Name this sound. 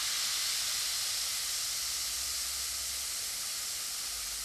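scrubbing brush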